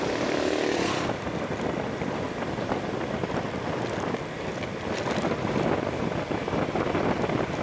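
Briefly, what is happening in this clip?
Honda scooter on the move: its engine runs steadily under wind noise buffeting the handlebar-mounted camera's microphone.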